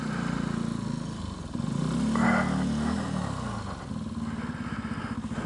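Benelli TNT 125's single-cylinder four-stroke engine pulling away from a standstill: the revs climb about one and a half seconds in, drop back a second later, then settle into a steady low-speed run.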